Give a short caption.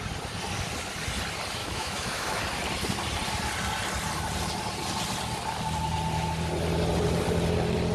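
Auto rickshaw (tuk-tuk) engine running steadily as it drives, heard from inside its open cabin, with its pitch shifting now and then and road noise over it.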